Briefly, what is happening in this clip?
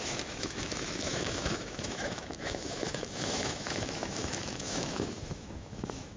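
Nylon fabric of a bed-tent air adapter rustling and crinkling as it is handled and pressed onto the tent, with Velcro strips ripping and catching now and then.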